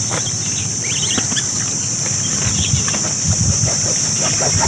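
Steady high-pitched drone of insects, with a few faint chirps and small clicks.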